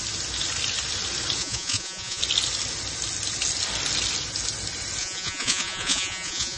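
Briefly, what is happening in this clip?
Kitchen faucet running steadily into a sink, the stream splashing over a stainless-steel mesh grill splatter shield as it is rinsed of soap.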